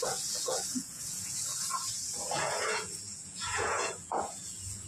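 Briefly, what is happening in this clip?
A steady high hiss with a string of irregular short scrapes and knocks.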